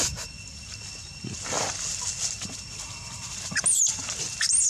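A baby macaque screams twice in distress near the end, two high-pitched rising-and-falling cries less than a second apart, as another monkey attacks it. A brief loud noise comes at the very start.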